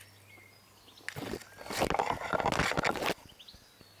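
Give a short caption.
Small birds chirping and singing, with scattered sharp taps of boots and a trekking pole on rock.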